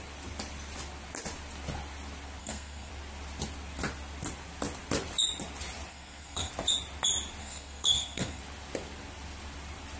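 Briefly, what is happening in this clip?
Rubber soles of Peak Tony Parker basketball shoes squeaking and tapping on a linoleum floor during quick footwork.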